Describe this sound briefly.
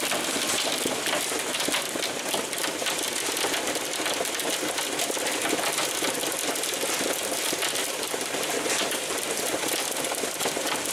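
Hail mixed with heavy rain pelting a corrugated roof: a dense, steady clatter of countless small hits that never lets up.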